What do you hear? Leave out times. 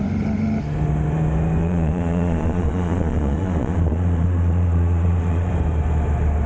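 Triumph Street Triple RS three-cylinder engine riding under load, its pitch rising and falling several times as it accelerates and shifts, over wind rush and the noise of the surrounding road traffic.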